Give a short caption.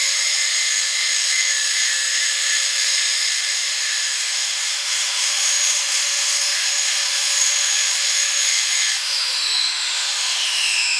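Angle grinder grinding the faces of 5160 leaf-spring steel clean, its motor whining steadily.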